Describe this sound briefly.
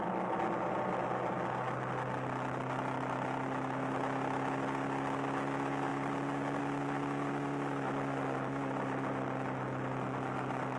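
Motorcycle engine running at a steady cruising speed under rushing wind and road noise.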